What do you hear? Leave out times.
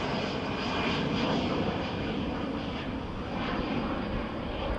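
Boeing 737 Classic's twin CFM56 turbofans at takeoff power as the jet climbs out past.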